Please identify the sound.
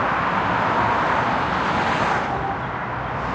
Highway Regular traffic (medium distance)
Regular traffic on Brussels’ Ring, recorded from a bridge on a Sunday afternoon.
120 degrees stereo (Sony PCM D100)